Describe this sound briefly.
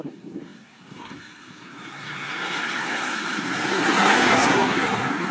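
Subaru WRX STI rally car with a turbocharged flat-four engine driving hard on a gravel stage, with tyre and gravel noise.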